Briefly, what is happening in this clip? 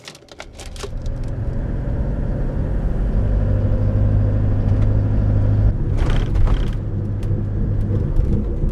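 Camping car driving: steady engine and road rumble that swells and eases as it accelerates.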